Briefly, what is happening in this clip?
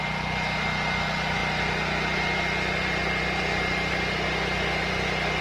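Predator 8750 portable generator's 420cc single-cylinder engine running at a steady speed: an even engine hum with a thin steady whine above it.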